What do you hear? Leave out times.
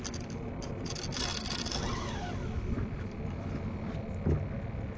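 Steady rush of wind and water around a small skiff.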